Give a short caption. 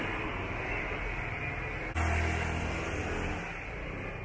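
Street traffic: vehicle engines running past, with a steady low hum under road noise.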